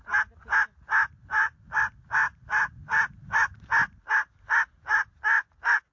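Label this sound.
cockatoo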